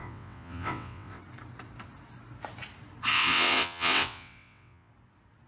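Pneumatic wrench on an air hose run in two short bursts, the first about half a second and the second briefly right after, spinning the nut on a seized rear sway bar end link. A few light knocks from the work come before it.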